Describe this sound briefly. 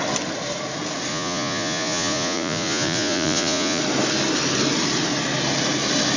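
JCB JS200 LC hydraulic excavator running under load as it slews and swings a grapple full of eucalyptus logs.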